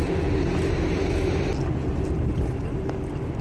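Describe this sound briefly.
Steady low rumble of a moving vehicle, road and engine noise with a constant hum.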